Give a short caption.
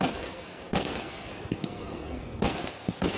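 Aerial fireworks going off in quick succession.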